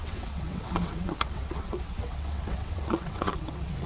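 A few light, sharp knocks and rustles as a young macaque scrambles through dry leaves onto a plastic mesh waste basket, over a steady low hum.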